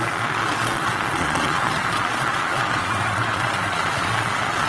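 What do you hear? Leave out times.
Märklin H0-scale model freight train of tank wagons rolling past on the layout's track: a steady, even rattling hiss of the wheels running on the rails, with a low hum under it.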